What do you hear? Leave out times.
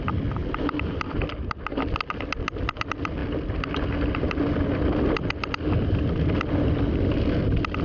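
Chest-mounted camera rattling and knocking against its mount in rapid, irregular clicks as a mountain bike descends a rocky dirt singletrack, over a steady rushing of wind and tyres on dirt.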